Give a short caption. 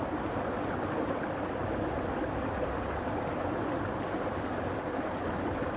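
Shallow rocky creek flowing over stones and through small riffles, a steady sound of running water.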